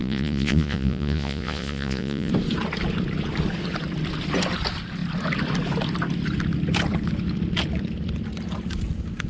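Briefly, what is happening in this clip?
Steady low hum of a motorized outrigger fishing boat's engine idling, under wind and water washing against the hull. Scattered sharp clicks and knocks come from the longline being hauled aboard by hand.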